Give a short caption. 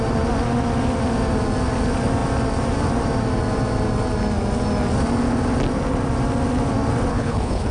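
Multirotor drone's motors and propellers humming steadily, the pitch drifting up and down as the motors change speed.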